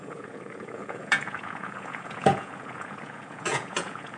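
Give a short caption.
A pot of banana flower and potatoes boiling hard, bubbling steadily, with a ladle knocking and scraping against the metal pot as it is stirred, about a dozen sharp clinks spread through.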